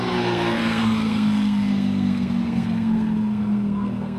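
A vehicle's engine running steadily at road speed, a low even hum, with wind and road noise over it that is strongest in the first second or two.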